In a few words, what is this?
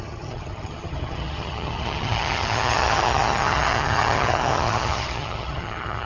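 wind noise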